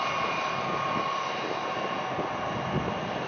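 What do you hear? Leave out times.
Boeing 757-200F freighter's twin turbofan engines running at low taxi thrust as it taxis past.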